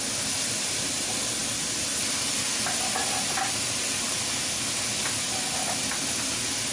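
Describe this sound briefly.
Food sizzling in a frying pan.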